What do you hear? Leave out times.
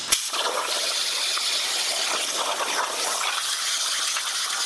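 Razorweld Razorcut 45 air plasma torch cutting sheet steel on a CNC plasma table: a steady hiss of the arc and compressed air.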